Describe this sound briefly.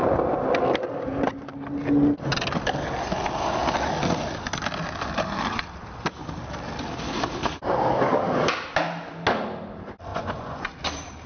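Skateboard wheels rolling over pavement and wooden boards, broken by sharp clacks of tail pops, landings and board impacts. The sound cuts off and restarts abruptly many times.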